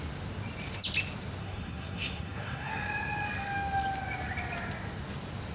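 Sparrows give a sharp, falling chirp about a second in and a short chirp a second later. From nearly three seconds in, a rooster crows once: a long call held for over two seconds, sliding slightly lower.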